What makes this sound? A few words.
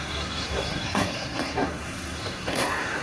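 background noise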